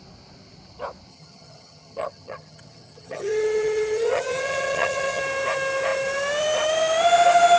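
The twin electric ducted fans of a Freewing Su-35 RC jet spool up suddenly about three seconds in, a whine that rises in pitch in steps as the throttle is opened for the take-off roll. Before that, a dog barks a few times.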